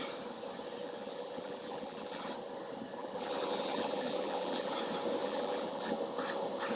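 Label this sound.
airbrush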